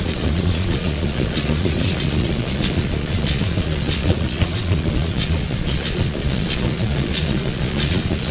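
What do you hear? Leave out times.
The 1910 SJ E2 steam locomotive running along the line, heard from its cab: a steady rumble and rattle with wheels clicking over the rail joints.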